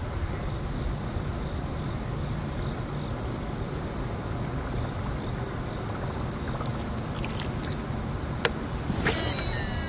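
Insects calling in a steady chorus: one unbroken high-pitched drone, over a low even hiss. A sharp click comes about two-thirds of the way in, followed half a second later by a brief noisy burst.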